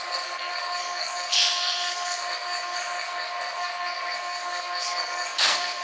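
Class 66 diesel-electric locomotive, with its EMD twelve-cylinder two-stroke engine, standing and idling with a steady mechanical whine. A short hiss comes about a second in, and a sharp clunk near the end is the loudest sound.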